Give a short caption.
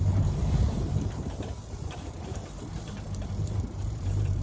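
A fishing boat's outboard engines running steadily with a low hum.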